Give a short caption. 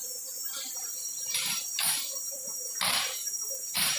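Steady high-pitched drone of insects such as crickets or cicadas.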